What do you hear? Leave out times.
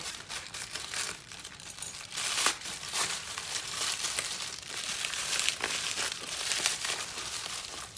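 Plastic packaging handled and unwrapped by hand: a plastic mailer bag and bubble wrap crinkling and rustling throughout, with many sharp crackles.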